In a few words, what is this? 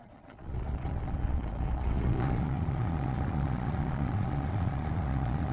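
truck engine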